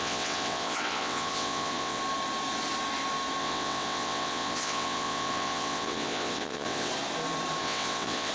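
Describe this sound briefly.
Packaging machinery running: a loud, steady mechanical noise with a low hum and fast clicking.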